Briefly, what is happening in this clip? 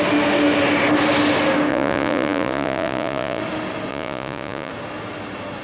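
ÖBB Railjet passenger train rolling past close along the platform: rumbling wheels with a steady whine that sinks slightly in pitch.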